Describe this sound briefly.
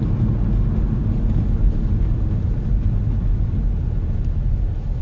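Steady low rumble of road and engine noise from a car driving along, heard from inside the cabin.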